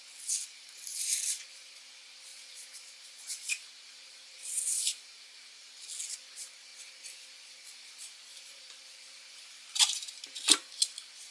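Adhesive tape being peeled off a speaker's non-woven fabric dust wrap and the fabric rustling as it is pulled open, in short scratchy bursts. A few light knocks come near the end.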